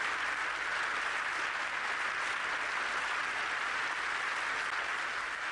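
Audience applause, dense and steady, easing off slightly near the end.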